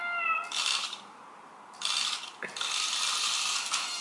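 Small geared motor of a remote-controlled toy snake whirring and clattering as the toy runs across a tile floor and into a rug, with a click a little before three seconds. A short falling tone sounds right at the start.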